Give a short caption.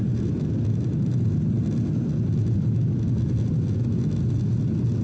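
Steady, loud cabin roar of a Boeing 737-800 in its climb after takeoff: the CFM56-7B engines and rushing airflow, heard from a seat over the wing.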